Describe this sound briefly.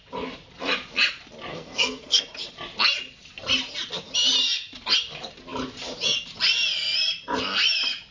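Piglet squealing shrilly and repeatedly while restrained by its hind legs for castration.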